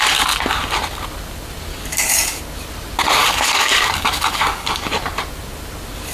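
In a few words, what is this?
loose tea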